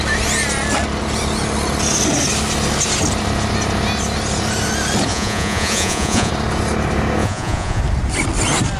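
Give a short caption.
Radio-controlled monster trucks running and revving their motors as they drive and jump off a wooden ramp, with a whining motor note and scattered knocks from landings and tumbles.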